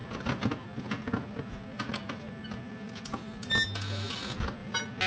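Workshop clatter: a run of sharp metallic clicks and knocks, with a low hum that cuts in and out, the longest stretch starting about five seconds in.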